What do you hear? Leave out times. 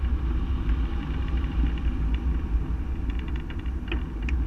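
Wind rushing over a camera mounted on a hang glider's wing in flight.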